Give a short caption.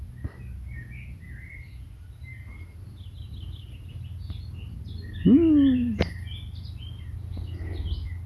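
Small birds chirping and twittering on and off over a steady low hum.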